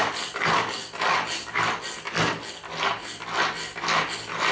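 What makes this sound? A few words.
vegetable chopper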